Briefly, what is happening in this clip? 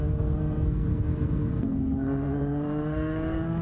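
Yamaha MT-09's three-cylinder engine through a Yoshimura R55 slip-on exhaust, running under way on the road.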